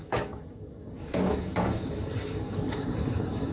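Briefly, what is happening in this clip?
Wood fire in a Russian samovar drawing hard through an extension pipe set over its chimney: a steady low rushing rumble.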